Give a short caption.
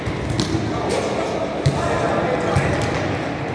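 Futsal ball being kicked and passed on an indoor court: several irregular brief thuds.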